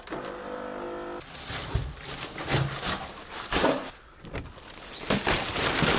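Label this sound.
appliance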